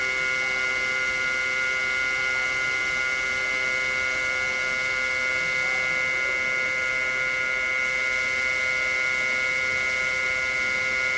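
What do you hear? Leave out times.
Harig EZ Surf II CNC surface grinder running under power: a steady, unchanging whine made of several high and mid tones over a hiss.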